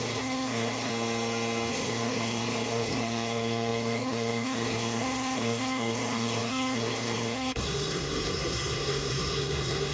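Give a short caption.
Steady electrical hum made of several even tones.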